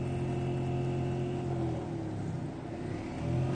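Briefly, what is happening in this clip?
Excavator-mounted vibratory pile hammer running while it drives a steel pile, a loud steady hum over the excavator's diesel engine.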